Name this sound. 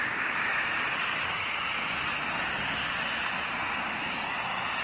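sprayer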